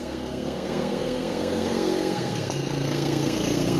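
A motor vehicle's engine running close by, growing steadily louder.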